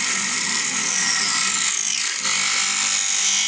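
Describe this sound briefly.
Homemade cutter built from a water-pump electric motor.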